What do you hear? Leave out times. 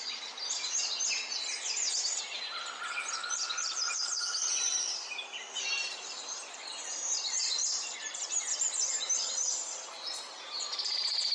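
Birds chirping and singing, a steady run of quick, high trills and chirps.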